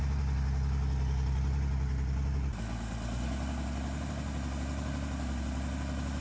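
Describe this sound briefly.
Engine of a homemade logging truck running steadily under load.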